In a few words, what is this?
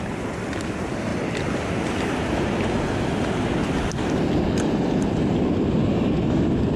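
ocean waves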